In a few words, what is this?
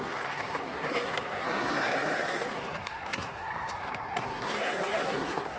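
skateboard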